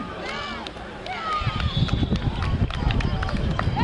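Voices of players and spectators calling out across an outdoor rugby pitch, with a few sharp clicks. A low rumble comes in about halfway and stays to the end.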